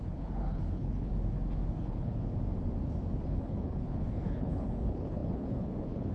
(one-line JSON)
{"title": "Botanicka zahrada, glasshouse", "date": "2011-04-11 14:47:00", "description": "interieur of the glass house of the botanical garden and the buffet nearby", "latitude": "50.07", "longitude": "14.42", "altitude": "202", "timezone": "Europe/Prague"}